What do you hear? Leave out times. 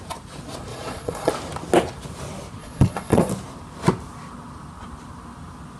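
About eight light clicks and taps, irregularly spaced.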